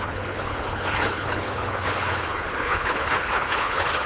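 Steam locomotive running along the track: a steady noise of the engine and its wheels on the rails, with some hiss.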